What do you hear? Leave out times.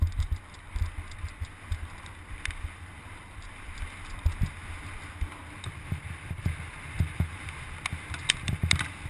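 Wind buffeting the microphone of a helmet-mounted camera on a fast mountain-bike descent, mixed with the tyres rumbling over a wet dirt trail and frequent knocks and rattles from the bike over rough ground.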